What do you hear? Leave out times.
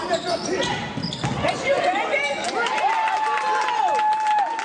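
Basketball game play on a gym's hardwood court: the ball bouncing on the floor, with indistinct shouts and calls from players and the bench throughout.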